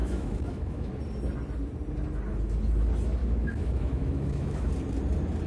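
Hyundai Global 900 CNG city bus engine running, a steady low rumble with a faint hum, heard from inside the passenger cabin; it swells slightly about two and a half seconds in.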